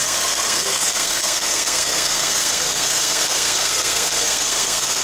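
Fiat Tempra's carburetted petrol engine idling steadily, with a strong even hiss over the engine sound.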